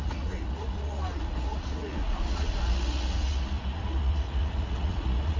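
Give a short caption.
Steady low engine and road rumble of a double-decker bus heard from its upper deck.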